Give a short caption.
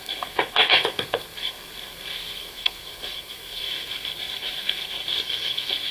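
Soft brushing of a large makeup brush over the skin.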